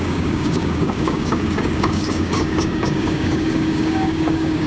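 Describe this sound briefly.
Heavy diesel engine running steadily with a deep drone.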